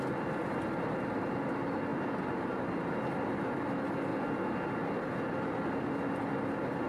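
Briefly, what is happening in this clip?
Steady in-flight cabin noise of an Airbus A320neo: an even roar of airflow and engines with a steady hum running through it.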